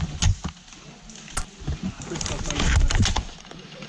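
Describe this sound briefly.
Airsoft player's movement noise with faint muffled voices.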